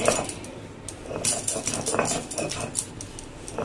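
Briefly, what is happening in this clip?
Stone roller (nora) rocked and pressed over steamed cauliflower on a flat grinding stone (shil-pata), making irregular knocks and scrapes of stone on stone.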